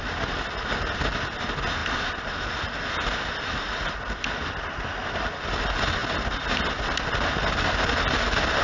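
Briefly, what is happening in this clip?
Wind rushing over the microphone of a moving motorcycle, with the engine and road noise underneath.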